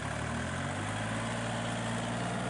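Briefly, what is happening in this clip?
Small Kubota tractor's diesel engine running steadily while pulling a rear rotary tiller through wet soil.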